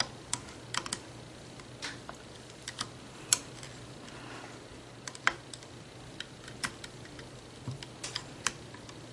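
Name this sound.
bracelet loom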